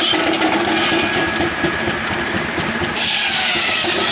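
Belt-driven circular saw of a steam-powered shingle mill cutting cedar: a steady hum with two loud cuts through the wood, one at the start and another about three seconds in.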